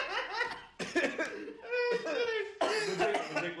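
Men laughing hard together in repeated bursts.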